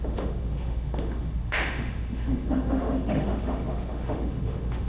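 Dancers' feet stepping on a hall floor, soft scattered taps over a steady low hum, with one sharp hissing scuff about one and a half seconds in, the loudest sound.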